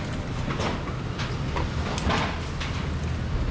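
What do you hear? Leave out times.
Steady low background rumble, broken by a few sharp knocks of a knife against a plastic cutting board as fruit is cut.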